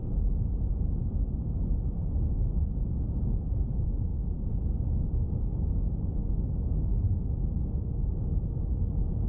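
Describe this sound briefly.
Airbus A319 cabin noise on final approach: a steady low rumble of the engines and airflow, with a faint steady hum running through it.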